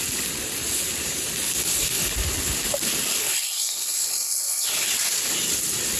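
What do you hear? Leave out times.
Garlic, ginger, shallot, chilli and lemongrass frying in a pan over a wood campfire.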